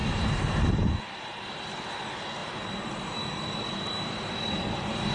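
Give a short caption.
Twin-engine jet airliner's engines running as it taxis, a steady low rumble with a high whine.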